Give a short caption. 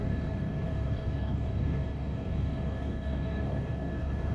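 Helicopter in cruise flight heard from inside the cabin: a loud, steady rotor and engine drone with a constant high-pitched whine on top.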